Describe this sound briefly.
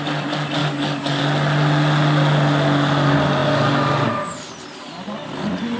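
Turbocharged diesel semi-truck engine held at high revs during a burnout, with a high turbo whistle above the engine note.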